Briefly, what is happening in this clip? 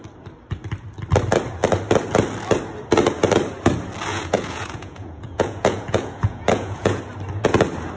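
Fireworks display: aerial shells bursting overhead in quick volleys of sharp bangs and crackles.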